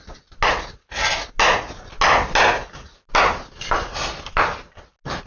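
Chalk writing on a chalkboard: a quick, irregular series of short taps and scrapes, about three strokes a second, as a word is written out stroke by stroke.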